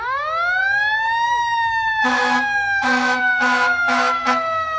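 Fire truck siren wailing, its pitch slowly winding down, while a second siren winds up sharply just after the start and levels off. Midway, the truck's air horn sounds four blasts, the last one short.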